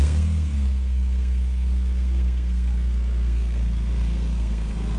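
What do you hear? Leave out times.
Porsche 911 rally car's flat-six engine idling steadily, heard from right behind its exhaust.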